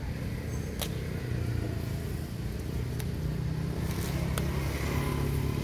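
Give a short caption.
Low, steady hum of a motor vehicle engine running, with a few sharp clicks over it.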